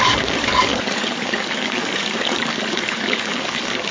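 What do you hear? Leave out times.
Steady running water of a mountain stream, with scattered sharp clicks and knocks.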